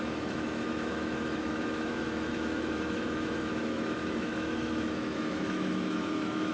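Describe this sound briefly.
A boat's motor running steadily as the boat moves along.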